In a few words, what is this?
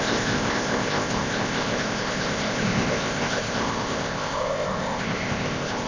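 truck engine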